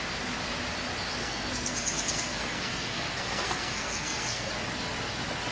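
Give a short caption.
Small birds chirping in quick repeated trills over a steady low hum of sawmill machinery.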